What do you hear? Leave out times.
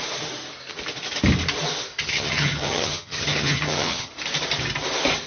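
Steady rushing noise of a carpet extraction machine and wand.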